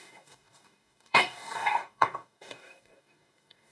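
Handling noise from a Casio G-Shock resin watch being worked off its cushion in the box: a sharp click, a short rustle, then a second click about a second later.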